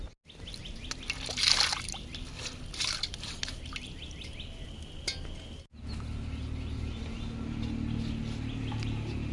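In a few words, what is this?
chicken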